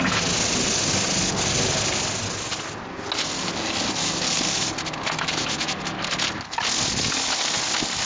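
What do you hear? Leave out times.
An abrasive scouring pad scrubbed by hand over a weathered wooden tabletop, in irregular rasping strokes with short pauses. A few sharp clicks fall among the strokes.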